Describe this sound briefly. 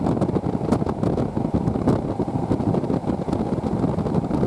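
Passenger train running along the line, heard from an open carriage window: a steady rumble and clatter of wheels on the rails, with wind buffeting the microphone.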